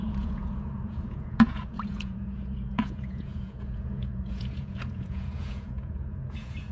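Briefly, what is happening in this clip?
Homemade banana-shoot microbial starter (dark fermented liquid with chopped banana-shoot pieces) being stirred in a plastic bucket with a plastic fork, the liquid sloshing and dripping, with occasional sharp clicks.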